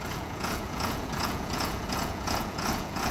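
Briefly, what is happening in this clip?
Ford TW-30 tractor's turbocharged six-cylinder diesel idling.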